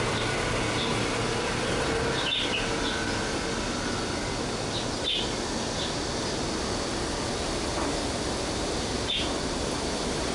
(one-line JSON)
{"title": "福正宮, 大溪區Taoyuan City - wind and bird", "date": "2017-08-08 16:46:00", "description": "Small temple, wind, bird, Construction sound\nZoom H2n MS+XY", "latitude": "24.91", "longitude": "121.31", "altitude": "66", "timezone": "Asia/Taipei"}